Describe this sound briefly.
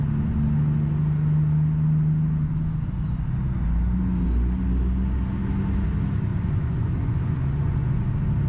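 2008 Kenworth W900L diesel tractor pulling a loaded trailer, heard from the cab as it accelerates up through the gears. The engine note climbs and drops back at each of several upshifts, and a high turbo whistle rises with each gear and falls away at each shift.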